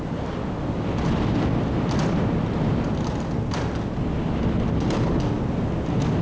schaprode: st. johanneskirche - the city, the country & me: saint johns church
confessional box rattling in draft (during storm)
the city, the country & me: march 8, 2013
Schaprode, Germany